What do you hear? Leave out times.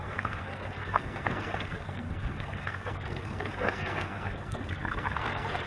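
Water splashing and lapping against a paddled kayak's bow, a steady wash broken by many small irregular splashes.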